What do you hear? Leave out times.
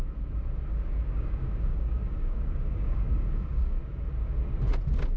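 Car cabin noise while driving slowly: a steady low rumble of engine and tyres on the road, with a few brief clicks along the way.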